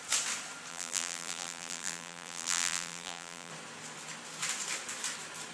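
Dried maize kernels being rubbed off the cobs by hand, rattling and pattering into a plastic tub in short irregular bursts, the longest about two and a half seconds in.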